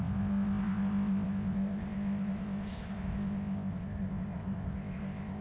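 Steady low hum holding one constant low tone, with no sudden sounds over it.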